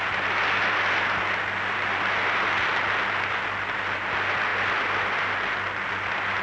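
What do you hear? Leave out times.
Audience applauding.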